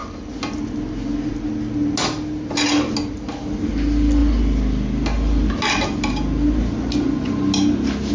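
Metal spoon scraping and clinking against a steel pan as it scoops out chicken-and-potato masala, with a handful of sharp clinks scattered through, over a steady low hum.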